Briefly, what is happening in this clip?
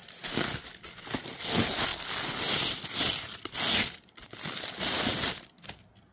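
Honeycomb kraft paper packing wrap and tissue paper crinkling as they are handled and pulled apart. It comes in two spells.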